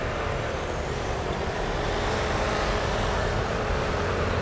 In the corner of the street, Followed a blind, The visually impaired person is practicing walking on city streets, Zoom H6 Ms + SENNHEISER ME67
Taipei City, Taiwan, 21 January 2014